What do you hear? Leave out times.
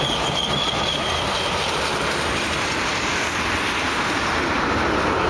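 Manifest freight cars rolling past close by: a steady, loud rumble of steel wheels on rail.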